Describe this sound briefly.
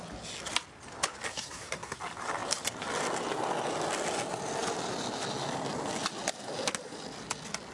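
Skateboard wheels rolling over rough asphalt, with sharp clacks of the board popping and landing during tricks.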